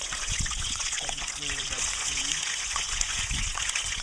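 Hot oil frying in a pan on a camp stove: a steady sizzling hiss, with a man's voice briefly in the middle.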